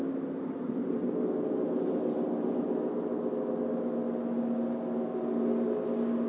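Hanging gongs ringing in a sustained, shimmering wash, kept going with mallets. A louder stroke comes in right at the end.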